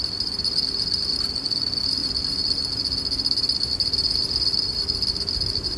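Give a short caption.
An insect trilling.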